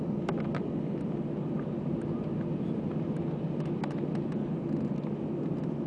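Airbus A320 cabin noise while taxiing: a steady engine hum and rumble at a constant level, with scattered light clicks and rattles.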